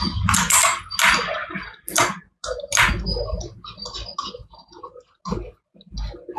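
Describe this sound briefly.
Irregular clicks and taps from computer input devices, mouse buttons and keyboard keys, at an uneven pace.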